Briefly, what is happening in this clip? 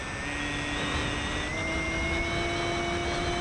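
Electric motor and propeller of a Multiplex FunCub RC model plane, recorded by its onboard camera: a steady whine over rushing air noise.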